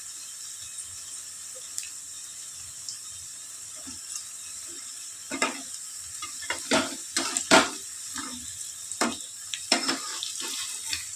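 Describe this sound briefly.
Kitchen utensils clinking and knocking irregularly.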